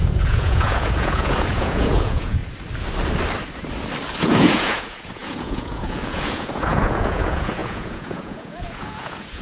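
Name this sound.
skiing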